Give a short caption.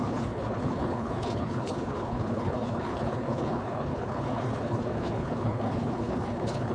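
Steady droning rumble of a ship's engines and machinery.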